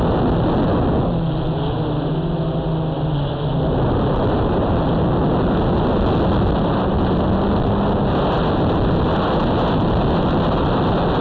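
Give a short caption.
Drone's electric motors and propellers humming steadily, loud and close to the onboard camera's microphone, over rushing wind noise.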